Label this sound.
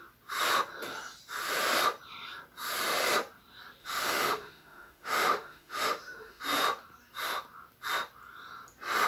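blowing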